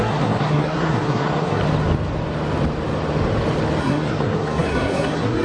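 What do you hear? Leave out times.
Two-wheel walking tractor's engine running steadily.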